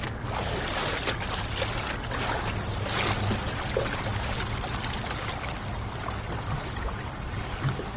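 Small waves lapping and splashing close to the microphone, with a few sharper splashes, over a steady low rumble.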